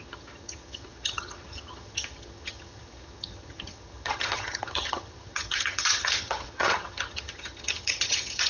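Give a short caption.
A person eating seafood up close.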